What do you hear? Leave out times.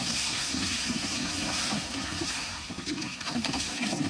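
Water rushing and splashing along the hulls of a Hobie 16 catamaran sailing through choppy waves.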